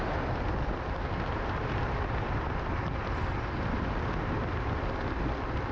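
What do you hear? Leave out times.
Steady wind rush over the microphone and tyre-on-road noise from a Wolf King GT Pro electric scooter cruising along a paved road. It is an even, unbroken noise with no engine tone.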